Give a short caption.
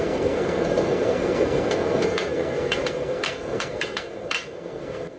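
Hand hammer striking red-hot steel on an anvil while drawing out the beak of a forged hummingbird.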